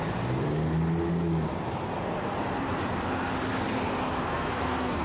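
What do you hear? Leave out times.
New Flyer diesel-electric hybrid transit bus driving by in street traffic, its engine pitch rising as it pulls away, with a few short hisses of air.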